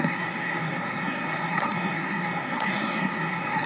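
Two computer mouse clicks about a second apart against near-silent room tone.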